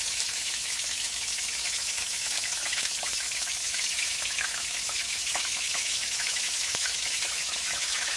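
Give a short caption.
Battered oyster mushroom pieces sizzling steadily in hot oil in a frying pan over medium heat.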